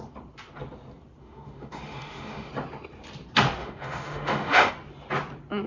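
Close-mic eating sounds: chewing a mouthful of a KFC glazed-donut chicken sandwich, with small clicks and two louder, sharp mouth or handling noises in the middle.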